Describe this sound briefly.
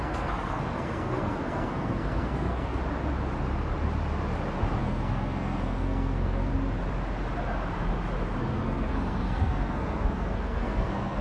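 City street ambience: a steady low rumble of road traffic passing nearby.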